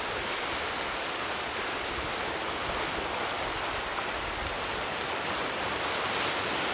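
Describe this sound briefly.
Sea waves washing in among the rocks of a rocky shore.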